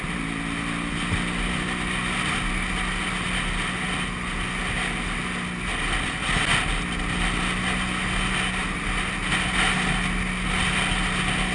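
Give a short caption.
Vespa PX 200's single-cylinder two-stroke engine running at a steady cruising note while riding, with wind rushing over the microphone.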